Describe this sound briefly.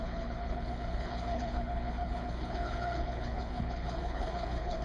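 Small two-stroke twin engine of a Goggomobil coupé running as the car rolls slowly in low gear.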